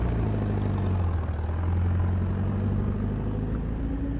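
Land Rover engine of a road train running steadily at low revs as the train rolls slowly past, pulling its trailer carriages.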